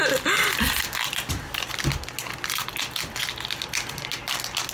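Foil booster-pack wrapper crinkling in the hands as it is worked and torn open, a run of small irregular crackles.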